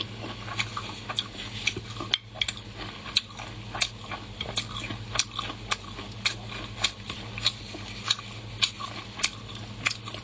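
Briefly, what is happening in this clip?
Close-up wet eating sounds from a person's mouth: many quick lip smacks and chewing clicks on soft, chili-oil-soaked tripe-wrapped lamb brain.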